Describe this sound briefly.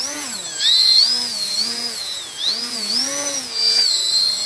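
Radio-controlled Yak-55M model plane's motor and propeller whining.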